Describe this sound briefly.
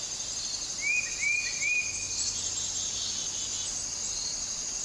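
A faint, steady high-pitched drone of insects.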